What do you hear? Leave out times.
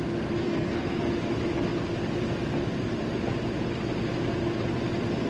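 Train running: a loud, steady rumble with one strong unchanging hum held throughout.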